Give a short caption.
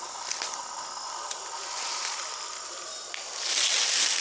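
Steady faint hiss.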